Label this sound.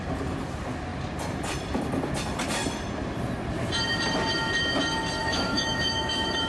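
freight train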